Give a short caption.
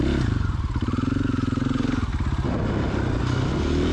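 Dirt bike engine under way on a rough trail, its pitch repeatedly climbing and dropping as the throttle is worked.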